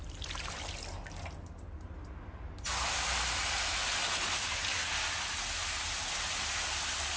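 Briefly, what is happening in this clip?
Hose spray nozzle showering water onto a pigeon sitting in a water-filled basin.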